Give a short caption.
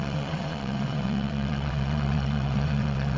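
Single-engine light aircraft's piston engine and propeller droning steadily in cruise, heard inside the cabin.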